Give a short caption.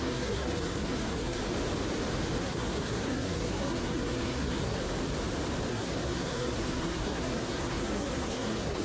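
Steady, even rush of fast river water tumbling over boulders, with a small waterfall running down the rocks.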